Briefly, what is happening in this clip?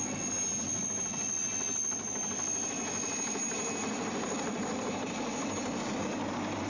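Mil Mi-2 helicopter flying low overhead.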